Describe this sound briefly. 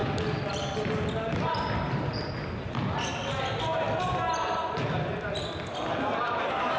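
Futsal game sound in a large sports hall: players' voices calling out, with the sharp thuds of the ball being kicked and bouncing on the wooden floor, all echoing.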